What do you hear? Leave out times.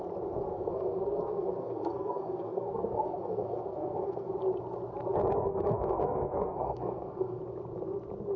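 Aquarium water moving: a steady bubbling and gurgling from the tank's filter or air supply, with wavering tones.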